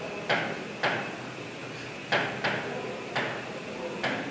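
Marker pen writing on a whiteboard: a string of short, irregular strokes and taps as letters are written, about nine in a few seconds.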